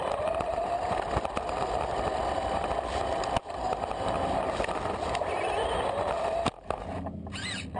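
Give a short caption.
Radio-controlled car's motor and drivetrain whining, rising and falling in pitch with speed, heard from on board, with its tyres grinding over gravel and dry leaves.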